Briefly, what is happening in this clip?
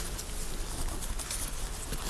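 Gloved hands pressing and smoothing canvas fabric onto a glue-coated fiberglass shell: irregular rubbing and scuffing with scattered taps and knocks.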